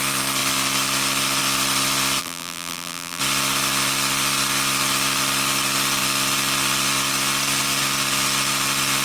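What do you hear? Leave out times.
Maruyama MS053D-20 backpack power sprayer's small two-stroke engine running steadily while the wand sprays mist.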